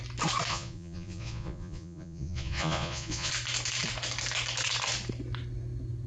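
Cardboard box and packaging of a disposable vape being opened and handled. Soft scuffs and small taps, a knock about two and a half seconds in, then a couple of seconds of crackly rustling.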